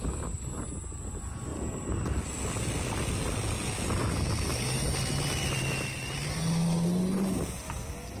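Electric motor and tractor propeller of a hand-launched fixed-wing FPV plane running up: a steady drone from about halfway through that rises in pitch near the end and then drops away quickly as the plane leaves. Wind noise on the microphone runs underneath.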